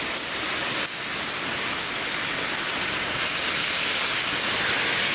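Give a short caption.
Heavy rain pouring down onto a yard, pavement and street in a steady hiss.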